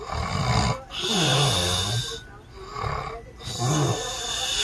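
A man asleep on his back snoring: two snores about three seconds apart, each a low rattling intake followed by a long hissing breath.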